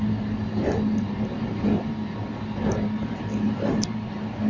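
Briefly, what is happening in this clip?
Meitetsu electric train car heard from inside, running at a steady speed.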